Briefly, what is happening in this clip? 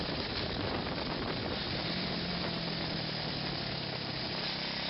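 Small buggy engine running under way.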